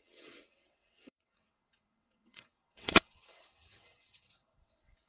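Tomato plant leaves and stems rustling as a hand moves through them, with a sharp click about three seconds in and another near the end.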